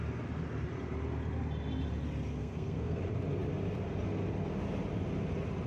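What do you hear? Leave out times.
An owner-type jeep's engine running steadily in slow traffic, heard from inside the vehicle, with the noise of surrounding traffic.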